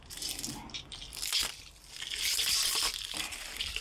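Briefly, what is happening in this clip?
Knipex ErgoStrip cable stripper scraping and cutting along a cable's plastic sheath as it is stripped back.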